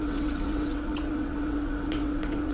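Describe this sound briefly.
Small metal clicks and clinks of a screw, washer and nut being tightened onto a finned heat sink and L-bracket.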